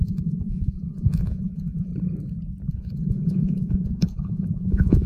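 Muffled underwater sound of shallow seawater washing around a submerged camera: a steady low rumble with scattered faint clicks, and a couple of sharper clicks in the second half.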